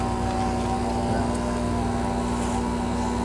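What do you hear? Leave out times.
Small electric pump motor running with a steady, even hum.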